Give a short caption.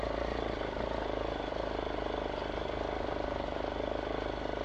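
Hero XPulse 200's single-cylinder four-stroke engine running steadily as the motorcycle is ridden, mixed with road and wind noise.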